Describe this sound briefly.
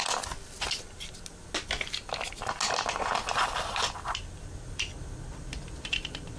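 Small toy Toyota Hiace minicars clicking and tapping against each other and the tabletop as they are handled and stacked by hand, with a rustle of handling.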